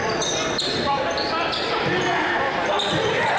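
A basketball being dribbled on a hardwood court in a large gym, with short high squeaks of sneakers on the floor scattered throughout.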